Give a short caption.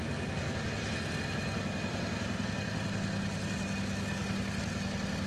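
CSX diesel switcher locomotive running steadily as it hauls a train of trailers on flatcars, a continuous engine drone.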